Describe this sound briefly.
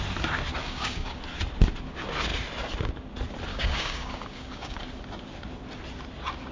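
Hands handling the stiff white plastic panels of a folding mini photo studio box: irregular rustling, scraping and sharp clicks as the panels flex, fold and knock together.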